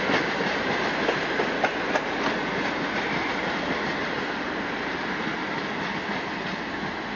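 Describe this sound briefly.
PKP class EU07 electric locomotive hauling a passenger train past, with the clicking of wheels over rail joints.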